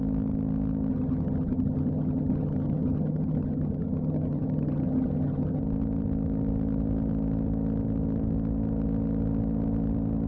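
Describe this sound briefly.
Honda Monkey 125's single-cylinder four-stroke engine running at a steady cruising speed, with rushing wind and road noise on the bike-mounted camera.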